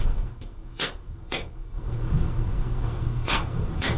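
Three short, sharp clicks of hands meeting, two about half a second apart around a second in and one near the end, as the palms come together to sign BOOK, over a low steady hum.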